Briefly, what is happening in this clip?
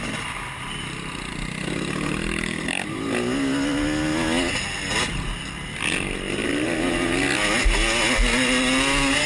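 Dirt bike engine revving up and falling back again and again as the rider accelerates and shifts around a motocross track, with a few sharp knocks along the way.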